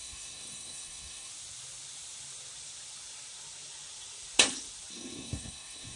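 Murukku deep-frying in hot oil in an aluminium kadai, sizzling with a steady hiss. About four and a half seconds in, a sharp metal clink is the loudest sound, followed by a lighter one a second and a half later, as the perforated frying ladle knocks against the pan.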